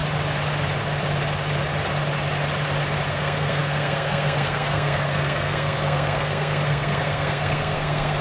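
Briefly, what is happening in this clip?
Massey Ferguson Cerea combine harvester running steadily as it cuts barley.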